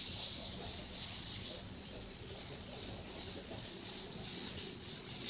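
A chalkboard duster wiping across a blackboard in rapid back-and-forth strokes, a steady pulsing scrubbing hiss as the chalk writing is erased.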